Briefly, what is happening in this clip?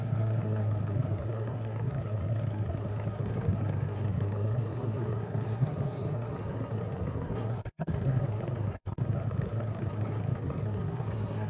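A few clicks.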